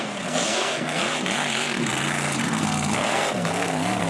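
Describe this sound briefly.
Mega mud trucks' big engines revving hard at full throttle, the pitch rising and falling again and again, as the trucks race through the mud pit with their tyres churning and throwing mud.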